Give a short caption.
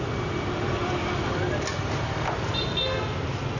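Meat cleaver chopping crisp-skinned roast pork on a thick wooden block, in scattered sharp strokes over a steady rumble of street traffic.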